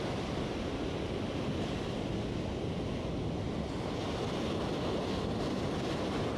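Ocean surf breaking and washing up a sandy beach close by, with wind buffeting the microphone. The wash swells a little about four and a half seconds in.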